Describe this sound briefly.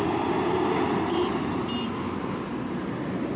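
Road traffic: cars and pickups driving past.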